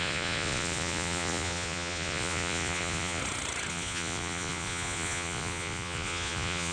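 New Holland 3630 tractor's three-cylinder diesel engine running steadily under heavy load as it drags a soil leveller, hard enough to lift the front wheels off the ground.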